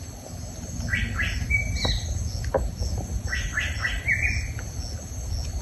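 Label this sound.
bird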